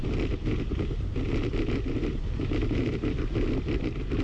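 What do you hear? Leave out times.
Continuous rumble and fine rattling of a bicycle riding along a paved path, heard from a camera on the bike, steady throughout.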